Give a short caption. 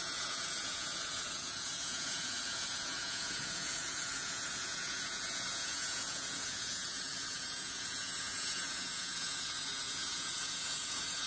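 A 100-amp plasma torch on a SteelTailor Legend B52 CNC table cutting 20 mm steel plate.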